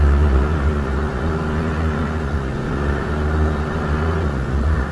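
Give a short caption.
Snowmobile engine running steadily under way, heard from the rider's seat.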